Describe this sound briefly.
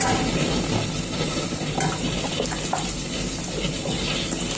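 Fresh spinach leaves rustling as they are pushed by hand from a steel bowl into a pressure cooker.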